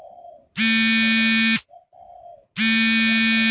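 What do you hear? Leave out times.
Spotted doves cooing over and over in short, low, regular notes: the breeding-season cooing of a male urging the hen to nest and lay.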